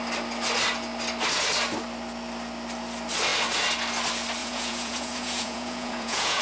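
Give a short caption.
Steady electric hum of an outdoor air-conditioning condenser unit running, broken several times by short, loud scuffs and clatters as a ladder is climbed down and handled.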